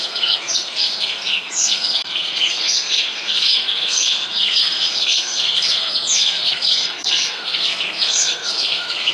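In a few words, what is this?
birds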